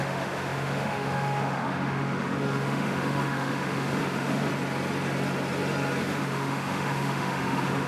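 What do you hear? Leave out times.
Engine of a 1950 Massey-Ferguson tractor running steadily as the tractor is driven along.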